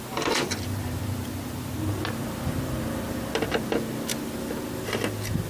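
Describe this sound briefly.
Screwdriver working the screws that hold a home theater's power-supply board, giving scattered sharp clicks of the tool and screws against the metal chassis.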